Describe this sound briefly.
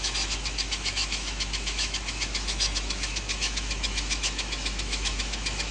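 Automatic gem shaping machine running steadily, its motor and grinding head shaping crystal points into hexagonal prisms, with rapid fine ticking through the first part.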